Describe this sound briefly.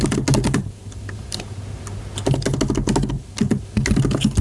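Typing on a computer keyboard: runs of quick key clicks broken by a few short pauses.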